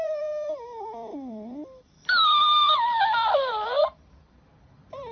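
A Shiba Inu whining in long, drawn-out moaning cries that slide down in pitch. The first two each last nearly two seconds, and the second is the loudest. A shorter falling cry comes near the end.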